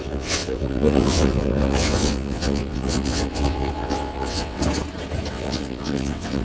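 Cabin noise inside a moving coach bus: a steady low engine and road rumble with a faint hum, and a few light clicks and rattles.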